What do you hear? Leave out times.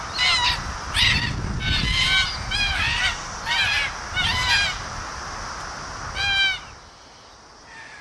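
Red-tailed black-cockatoos calling: about a dozen repeated calls in quick succession, each rising and falling in pitch, with a low rumble under them.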